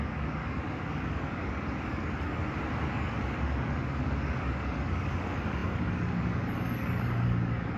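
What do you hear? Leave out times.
Steady traffic noise with a low engine hum that rises and falls a little in pitch.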